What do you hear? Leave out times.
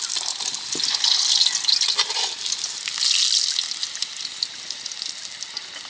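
Bolani flatbread shallow-frying in hot oil in a cast-iron pan, a steady sizzle with scattered small pops.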